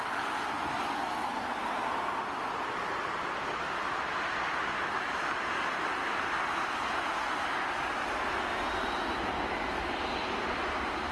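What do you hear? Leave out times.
Boeing 767-300ER's twin turbofan engines running as the airliner lines up and begins its takeoff roll: a steady jet roar.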